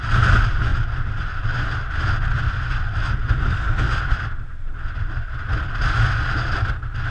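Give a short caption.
Wind rushing over the microphone of a camera riding on a moving bicycle.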